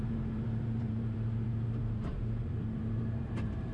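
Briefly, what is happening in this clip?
Diesel engine of heavy farm machinery running steadily under load during silage chopping, heard from inside a cab as a loud, even hum.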